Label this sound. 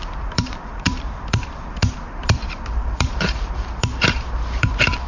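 shovel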